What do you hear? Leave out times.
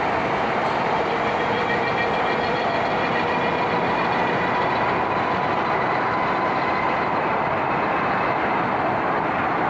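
Merseyrail third-rail electric multiple unit accelerating away.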